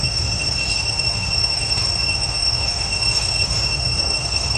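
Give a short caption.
Insects singing a steady, unbroken high-pitched drone, over a low steady rumble.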